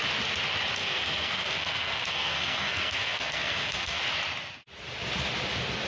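Hornby OO-gauge HST model train running on the layout track: a steady rushing hiss of wheels and motor with scattered light clicks, plain mechanical running noise with no sound decoder fitted. It drops out for an instant about four and a half seconds in, then carries on.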